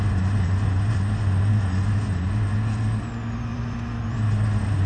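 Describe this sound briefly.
A truck-mounted hay chopper grinding large square bales: its diesel engine runs steadily.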